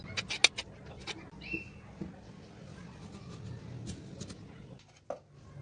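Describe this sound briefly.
Kitchen knife slicing green bell pepper and carrot into strips on a cutting board.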